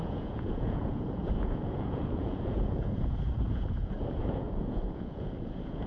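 Wind buffeting the microphone in a steady, rumbling roar, with water rushing beneath a windsurf board.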